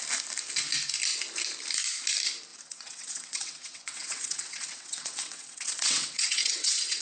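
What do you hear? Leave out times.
Cardboard box being handled and opened, with scattered rustles and clicks.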